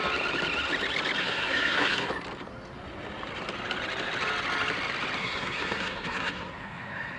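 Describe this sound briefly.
Electric drive motor and gears of a radio-controlled toy car whining as it drives across dirt and grass, rising and falling with the throttle.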